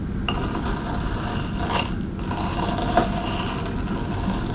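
A metal spoon stirring and scooping through a ceramic bowl of small chocolate-coated crispy rice balls, the hard little balls clicking and rattling against each other, the spoon and the bowl.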